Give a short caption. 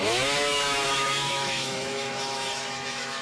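Snowmobile engine launching.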